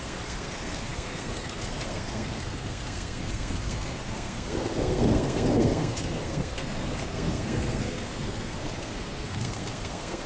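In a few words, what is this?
thunderstorm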